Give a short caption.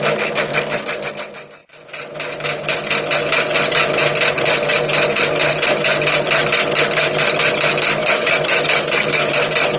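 Necchi Lydia 544 electric sewing machine sewing at speed through thick layers of denim: a steady motor hum under a rapid, even needle clatter.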